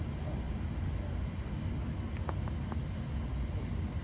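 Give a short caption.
Steady cabin noise of an Airbus A380 on its landing approach: an even low rumble of engines and rushing air, heard inside the cabin by the window.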